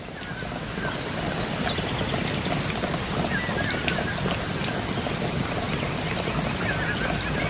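Outdoor evening ambience: a steady high-pitched insect trill over a soft hiss, with a few short bird chirps, near the start, around two seconds in and again about seven seconds in.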